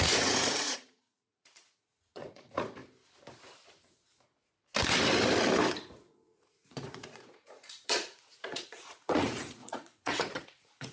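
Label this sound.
cordless drill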